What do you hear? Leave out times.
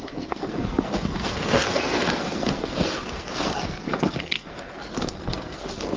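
Brush and ferns scraping against a dirt bike as it creeps down a steep forest singletrack, with tyres crunching over dirt and sticks and scattered knocks and clicks.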